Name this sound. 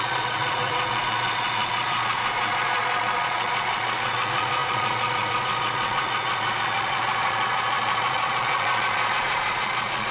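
metal lathe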